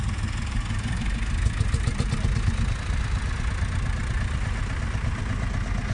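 Engines of vintage Ford tractors, a Ford 5000 and a Ford 7000 among them, running steadily close by as the tractors move off one after another at walking pace.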